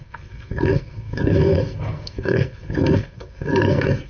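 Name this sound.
pig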